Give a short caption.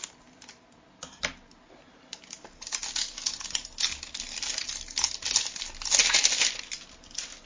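A cardboard trading-card hanger box being cut open with a dull knife: scattered scratchy clicks.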